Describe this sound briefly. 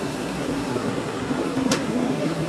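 JCB 3DX backhoe loader's diesel engine running steadily under load as the backhoe digs and loads mud, with a few sharp clanks.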